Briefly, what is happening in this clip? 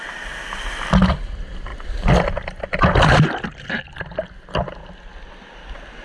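Shallow sea surf washing around a camera held low in the water: a steady rush of breaking waves.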